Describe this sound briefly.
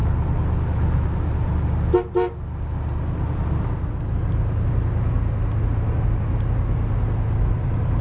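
1990 Chevrolet Caprice Classic's 5.0 V8 and tyre noise heard from inside the cabin while cruising at about 50 mph, a steady low drone.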